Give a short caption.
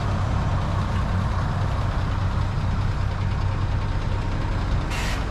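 Mitsubishi Fuso Fighter's 6M60 inline-six turbo diesel idling steadily.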